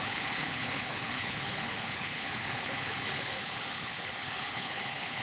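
BAE Hawk jet trainers' Adour turbofan engines running at idle on the ground: a steady jet rush with a constant high whine.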